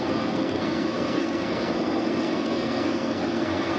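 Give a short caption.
Diesel engines of a twin-engine Caterpillar 637 wheel tractor scraper running steadily as a continuous loud drone.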